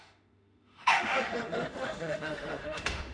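A small dog barks once, then about a second later a wavering vocal sound runs for a couple of seconds and cuts off abruptly.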